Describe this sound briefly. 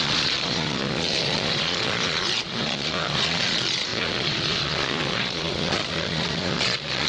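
Racing ATV (quad) engines running hard on a dirt motocross track, a continuous buzz from several machines that swells and changes pitch as riders work the throttle.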